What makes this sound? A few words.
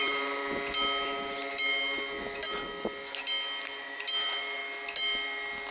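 level crossing bell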